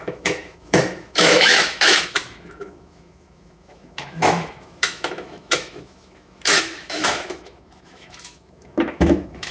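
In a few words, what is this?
cordless drill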